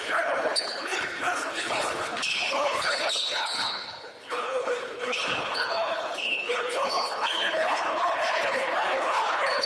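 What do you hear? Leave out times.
A basketball being dribbled on a hardwood gym floor, with sharp repeated bounces. Voices of players and spectators echo around the hall throughout.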